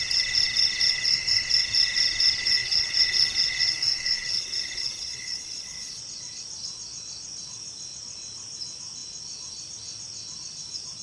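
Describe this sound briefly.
Night chorus of crickets: several fast, pulsing trills at different pitches, one of them coming in short repeated bouts.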